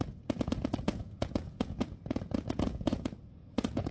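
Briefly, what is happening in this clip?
Aerial fireworks bursting in a dense barrage.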